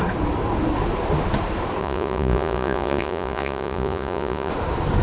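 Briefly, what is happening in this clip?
Alpine coaster cart running down its metal rails: a steady rumble and rattle of wheels on track, with wind on the microphone.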